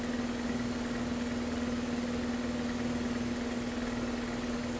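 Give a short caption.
A machine's steady hum: one constant low tone with a fainter higher tone, unchanging throughout.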